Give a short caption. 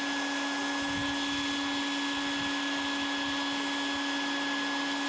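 Bee vacuum running steadily, its motor giving a constant whine as it sucks swarming honeybees off an apple-tree branch through a corrugated hose, with occasional low bumps.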